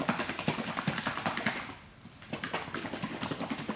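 A plastic bottle of two-part pipe-relining resin being shaken hard by hand, the liquid sloshing and knocking inside in a fast, even rhythm of several strokes a second, pausing briefly about halfway before starting again. This is the two resin parts being mixed together before the patch is wetted out.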